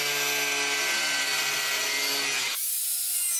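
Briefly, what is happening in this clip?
Angle grinder scoring Hardie fiber-cement board: a steady motor whine.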